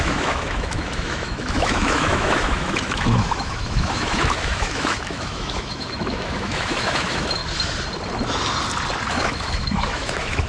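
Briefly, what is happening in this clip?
Strong wind buffeting the microphone, with choppy water lapping and splashing against the muddy bank.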